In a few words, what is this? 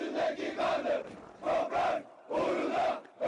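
soldiers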